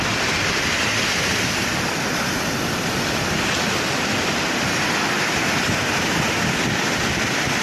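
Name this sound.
ocean waves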